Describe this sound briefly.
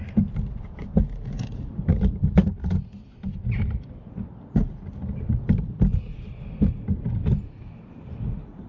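Irregular clicks and knocks over an uneven low rumble: handling noise while a rear number plate lamp and its holder are worked by hand.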